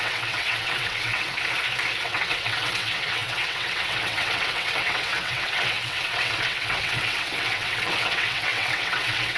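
Meat frying in oil in a frying pan: a steady sizzle with scattered small crackles.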